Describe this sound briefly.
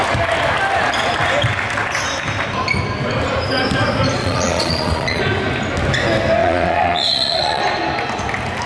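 Live sound of a basketball game in a gym: a basketball bouncing on the hardwood court under indistinct players' and spectators' voices echoing in the hall. A few short high-pitched squeaks come through at times.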